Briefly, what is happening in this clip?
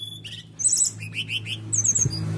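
Brown-chested jungle flycatcher singing in rapid bursts of high chirps and trills in canary-like phrases, one short phrase after another.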